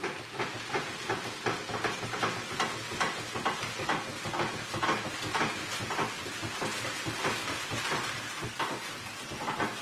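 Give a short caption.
Gravel crunching and crackling under the tyres of a green Volvo 140-series car rolled slowly across a gravel yard, a dense stream of small irregular clicks that grows louder as it comes nearer.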